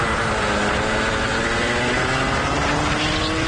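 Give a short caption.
Rotax two-stroke kart engine heard onboard at full throttle.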